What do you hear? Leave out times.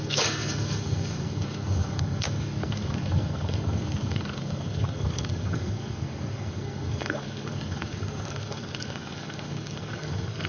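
Water lapping and gurgling against a kayak hull, with several sharp clicks and knocks scattered through.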